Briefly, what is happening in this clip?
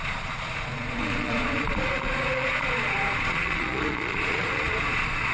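Motorcycle engine running steadily under way, with wind rushing over the camera's microphone.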